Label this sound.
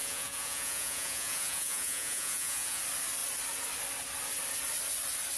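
paint sprayer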